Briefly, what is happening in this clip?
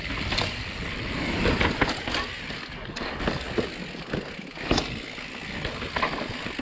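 Specialized Status mountain bike riding fast downhill over rock slab: tyres rumbling on the rock, with chain and frame rattling and sharp knocks over bumps.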